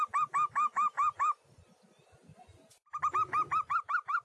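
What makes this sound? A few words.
zebra dove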